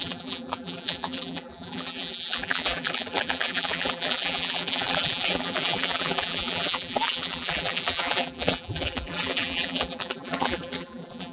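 Trading-card pack's foil wrapper being torn open and crinkled by hand: a dense run of crackling that thins out near the end.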